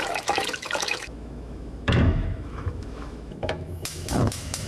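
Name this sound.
water tap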